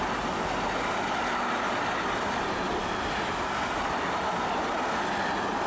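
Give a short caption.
Intermodal freight train of semitrailers on pocket wagons passing at speed.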